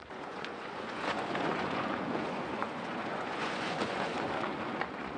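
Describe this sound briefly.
Cars pulling away across a wet gravel and asphalt yard, with tyre hiss on the wet ground and crunching gravel. It starts with a few faint clicks.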